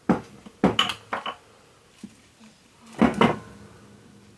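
Small metal screws and nuts clinking as they are handled and set down: a sharp click about a third of a second in, a few more around one second, and a louder pair of clinks a little past three seconds.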